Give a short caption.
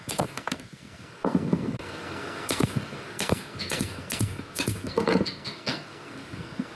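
Pneumatic brad nailer firing brads into wood.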